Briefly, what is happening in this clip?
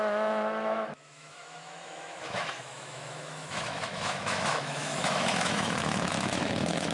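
Rally cars passing one after another at full throttle on a tarmac stage, among them a Renault Clio, a Mitsubishi Lancer Evolution and a Peugeot 206. Engines rev hard and climb in pitch through the gears, in four passes that each break off suddenly.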